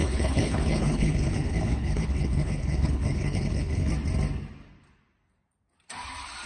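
Ferrari 360's freshly rebuilt V8 starting for the first time after a full rebuild: it catches and runs loud for about five seconds, then fades out. After about a second of silence it is heard again, settling into a steady idle near the end.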